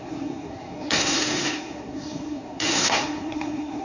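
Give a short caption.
Stick (arc) welding.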